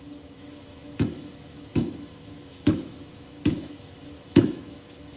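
Basketball being dribbled on hard ground: sharp bounces a little under a second apart, starting about a second in.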